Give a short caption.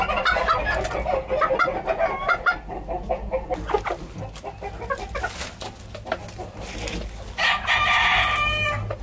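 Bantam chickens calling.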